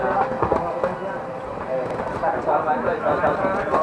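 Voices talking and calling out, with a few short dull knocks about a second in.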